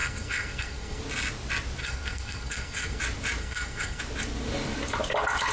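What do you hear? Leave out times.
Double-edge safety razor cutting stubble through shaving lather.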